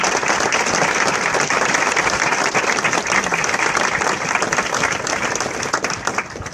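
A room full of people applauding: dense, steady clapping that thins out and stops near the end.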